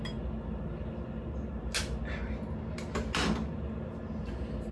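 Sharp clicks from a long-nosed butane utility lighter's trigger as it is held to a candle wick, about four clicks spread over three and a half seconds, the loudest near the end.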